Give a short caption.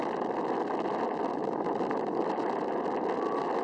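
A steady, unchanging engine-like drone.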